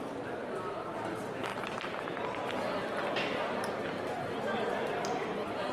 L'Aquila, cantoni - 2017-06-08 09-Quattro Cantoni
Ripresa in notturna
L'Aquila AQ, Italy, 8 June 2017